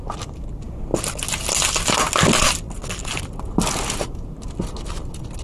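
A garlic bulb crushed under a sneaker on a hard floor: its papery skin crackles and crinkles. There is a dense run of crackling with one sharp snap between about one and two and a half seconds in, and a shorter burst about three and a half seconds in.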